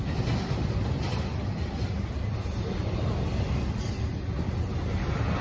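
Double-stack container cars of a freight train rolling past at close range: a loud, steady low rumble of steel wheels on the rails.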